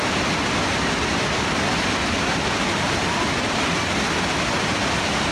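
Steady roar of a massive waterfall, white water plunging into the river below: a constant, even rushing that doesn't change.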